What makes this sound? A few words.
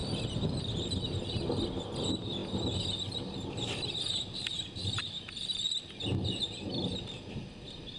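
thunder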